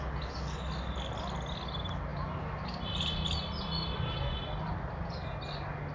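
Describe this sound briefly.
Birds chirping in the surrounding trees: many short high chirps.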